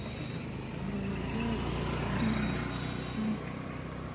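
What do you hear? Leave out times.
A motorised two-wheeler passing close by.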